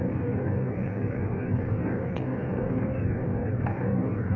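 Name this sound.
kitchen hum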